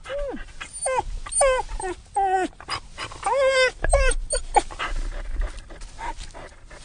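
A dog whining: a rapid run of short, high whimpers that bend and mostly fall in pitch, one after another, with breathy noises between them.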